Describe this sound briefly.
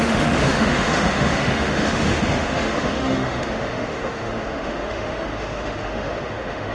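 Passenger train passing close by: a loud, steady rumble of wheels on rail with a steady hum.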